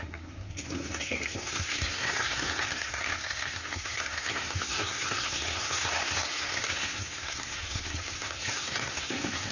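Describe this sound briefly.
Pork trotter pieces sizzling in hot oil in a wok, with scrapes and knocks of a wooden spatula stirring them.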